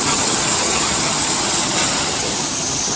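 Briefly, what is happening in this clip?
Water cascading over a granite block wall as a small waterfall: a steady, loud rush.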